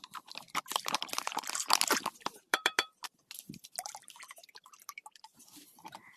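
Dense crackling and popping as cooking oil is poured into a hot iron kadai over a wood fire, loudest about one and a half seconds in. A few sharp metallic clinks follow, then scattered crackles.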